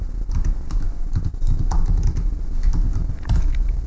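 Typing on a computer keyboard: a run of light key clicks as a short terminal command is typed and entered.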